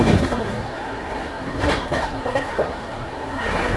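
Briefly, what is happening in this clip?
Ranthambhore SF Express running at speed, heard from an open coach door: wheels clicking over rail joints, with wind noise.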